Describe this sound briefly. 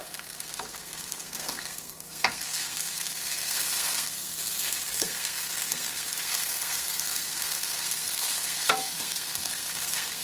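Rice noodles and scrambled egg sizzling in freshly added oil in a nonstick wok as they are stir-fried with a spatula and fork.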